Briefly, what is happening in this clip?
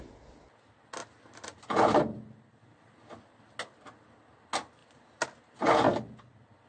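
A few scattered knocks and clatters.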